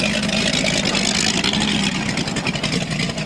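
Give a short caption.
Off-road buggy's engine revving unevenly, rising and falling in pitch, as it climbs a steep dirt slope.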